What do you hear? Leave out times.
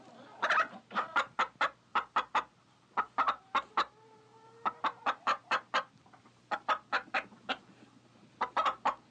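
A chicken clucking excitedly in quick runs of short clucks, with a few drawn-out calls between them.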